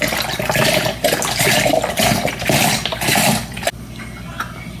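Juice poured from a plastic pitcher into a child's sippy cup, with a sharp knock near the middle. The sound stops abruptly about three and a half seconds in.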